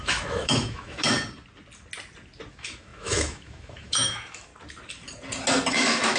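Metal spoons clinking and scraping against bowls and a metal serving tray during a meal, in a scatter of sharp clicks, with eating sounds between.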